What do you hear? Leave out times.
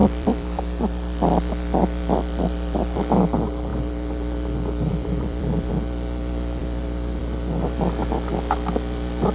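Steady electrical mains-type hum with many evenly spaced tones.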